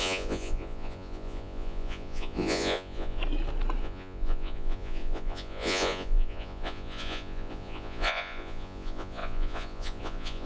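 Close-miked chewing and wet mouth sounds of eating raw lobster meat, with four louder wet bursts a few seconds apart and small clicks in between.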